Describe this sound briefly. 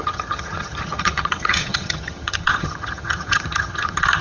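Small screwdriver backing out the tiny faceplate screws of a plastic keypad enclosure, with irregular light clicks and scrapes of the tool and screws.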